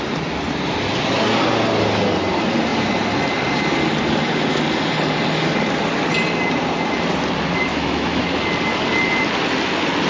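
Street traffic noise with a large vehicle passing close, growing louder about a second in and staying loud, with a faint high whine partway through.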